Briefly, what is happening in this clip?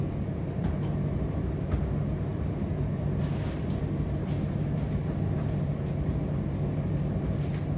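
Indesit IDC8T3 condenser tumble dryer running mid-cycle: a steady motor and fan hum as the drum turns, with occasional clicks and a few brief bursts of hiss.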